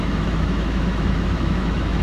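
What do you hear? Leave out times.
Steady low rumble and hiss of a running car heard from inside its cabin, with no distinct events.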